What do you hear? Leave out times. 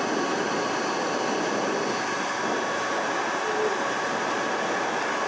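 Electric heat gun running steadily, blowing hot air to shrink adhesive-lined heat-shrink tubing onto a crimped battery cable lug.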